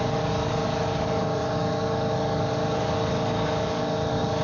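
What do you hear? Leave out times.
Stick arc welding on steel: the arc hisses and crackles steadily.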